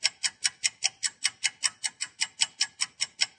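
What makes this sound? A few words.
ticking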